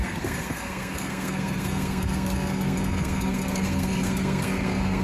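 Small hatchback car's engine running with a steady hum as it pulls up and stops, growing slowly louder.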